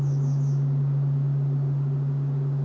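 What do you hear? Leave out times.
Large Japanese temple bell (bonshō) humming as it dies away after a strike: a steady low hum that fades slowly.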